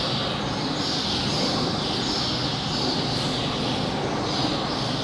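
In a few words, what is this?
animal chirping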